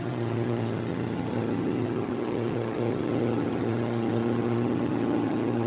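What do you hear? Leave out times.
A steady mechanical drone.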